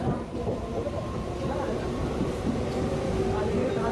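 Mumbai suburban local train running, heard from inside its luggage compartment: a steady loud rumble of wheels and carriage.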